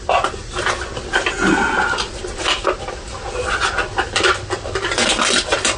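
Hands repacking a small white cardboard watch box: the lid scrapes and taps on as it is pressed shut, and then the box is slipped into a clear plastic bag. A run of soft scrapes and light taps, with a quick flurry of plastic crinkling about five seconds in.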